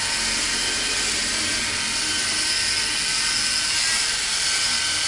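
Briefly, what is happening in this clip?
E-Sky Honey Bee fixed-pitch electric RC helicopter hovering: a steady high whine from its small electric motors and spinning rotors, the pitch wavering slightly as the throttle holds the hover.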